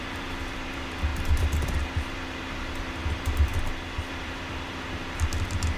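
Computer keyboard typing in three short bursts of quick keystrokes, over a steady low hum.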